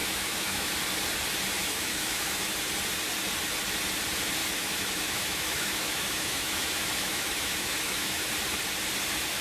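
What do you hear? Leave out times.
Steady cabin noise of a McDonnell Douglas MD-80 taxiing: its rear-mounted jet engines at taxi power and the cabin air make a constant hiss over a faint low hum.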